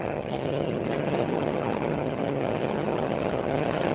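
Steady wind rushing over the microphone of a camera on a road bike descending at speed.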